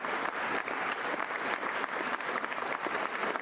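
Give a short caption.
Theatre audience applauding.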